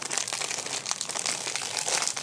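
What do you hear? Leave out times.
Foil blind-bag packet being crinkled and torn open by hand: a continuous rustling crackle with frequent sharper crinkles.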